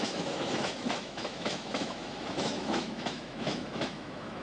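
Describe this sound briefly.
Narrow-gauge passenger train rolling past and away, its wheels clicking over the rail joints in an uneven clickety-clack that slowly grows fainter.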